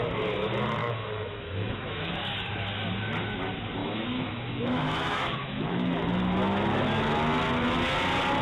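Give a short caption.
Classic Ford cars driven hard on a drift circuit, engines revving up and down as the throttle is blipped and held through the slides.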